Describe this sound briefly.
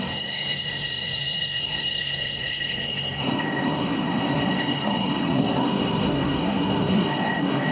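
Frontier OS27 portable band sawmill running under load, its small gas engine driving the band blade through a white oak log.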